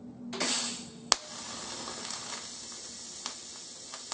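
TIG welding arc struck on cast iron: a short hiss, a sharp crack as the arc starts about a second in, then the arc's steady hiss with a few faint ticks as copper-wrapped stainless filler rod is fed into the crack.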